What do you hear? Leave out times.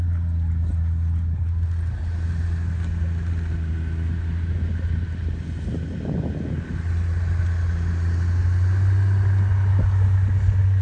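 Steady low rumble of a moving dog sled running over a packed snow trail.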